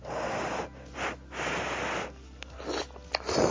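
Glass noodles in jjajang sauce being slurped into the mouth: a run of breathy sucking slurps with short gaps, the loudest near the end.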